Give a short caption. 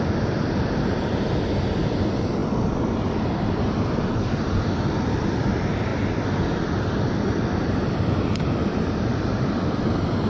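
Steady rushing of water pouring over a concrete spillway weir, with some wind on the microphone.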